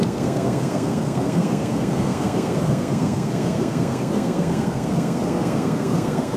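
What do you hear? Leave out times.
Steady rushing noise of a canal tour boat under way, its motor and the water along the hull blending into one even sound.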